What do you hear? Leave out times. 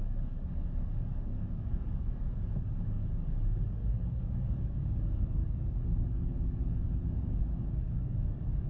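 In-cabin driving noise of a 2007 Dodge Charger in slow city traffic: a steady low rumble of engine and tyres on the road.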